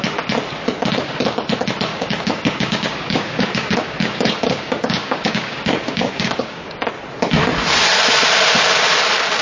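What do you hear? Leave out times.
Fireworks display: a rapid, continuous string of sharp bangs and crackles from bursting shells and stars.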